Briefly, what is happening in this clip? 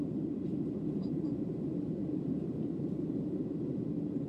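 Cabin noise inside a Boeing 737-700 in flight: its CFM56 turbofans and the airflow past the fuselage make a steady, low drone that does not change.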